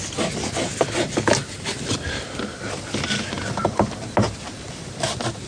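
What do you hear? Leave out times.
Plastic A-pillar trim and a microphone cable being handled and pulled at inside an Opel Astra J: scattered light clicks and knocks with soft rubbing between them.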